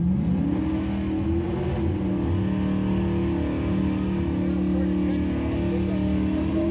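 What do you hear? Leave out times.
Drag race launch of a Ford SVT Lightning pickup and another car.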